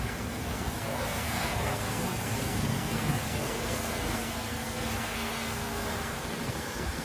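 An engine running steadily at idle: a low, even hum with a faint constant tone.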